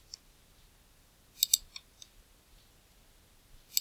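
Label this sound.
computer mouse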